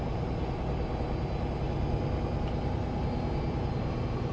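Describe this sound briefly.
Semi truck cruising at highway speed, heard inside the cab: a steady diesel engine drone with road and tyre noise.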